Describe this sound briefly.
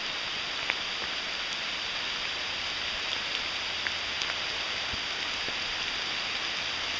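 Steady rain falling on forest foliage and the trail: an even hiss with scattered sharp ticks of single drops.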